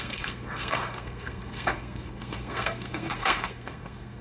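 Plastic markers and a paper activity book being handled and put into a metal tin: a run of light clicks and knocks, the sharpest about three and a half seconds in, over a faint steady low hum.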